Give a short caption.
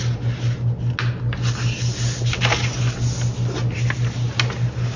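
A sheet of paper being folded by hand on a tabletop: irregular rustling and sliding of the paper, with sharp crackles as folds are pressed into creases.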